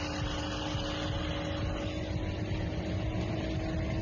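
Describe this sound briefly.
Car engine running at a steady highway cruise, heard from inside the cabin with road noise, its pitch rising slowly.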